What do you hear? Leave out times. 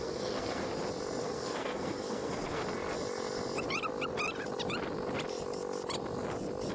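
ATV engine running steadily.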